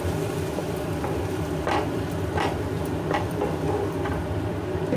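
Wooden spatula stirring and scraping mashed eggplant, onion and tomato in a nonstick frying pan, over a steady low sizzle of frying. A few sharp scrapes of the spatula against the pan come in the middle of the stretch.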